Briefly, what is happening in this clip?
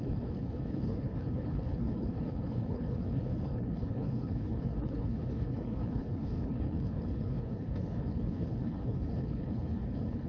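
Steady engine drone and airflow noise inside an Airbus A319's cabin on approach, heard from a window seat by the wing, with faint steady tones running through the hum.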